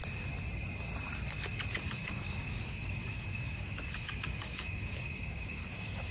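Steady chorus of night insects: two continuous high-pitched trills at different pitches, with scattered light clicks over it.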